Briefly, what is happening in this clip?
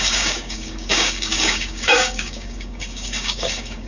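Ceiling fan parts and their plastic-bag and paper packaging being handled and set down.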